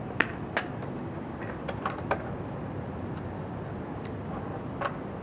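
About five sharp, short clicks, scattered irregularly over a steady background hiss.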